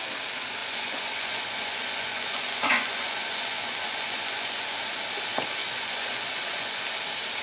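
Diced Granny Smith apples sizzling steadily in melted butter in a stainless saucepan, with a brief click about two and a half seconds in.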